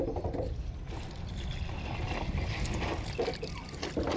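Water trickling and dripping off a cast net and its rope as the net is hauled up out of the water. There is a louder splash near the end as the net breaks the surface.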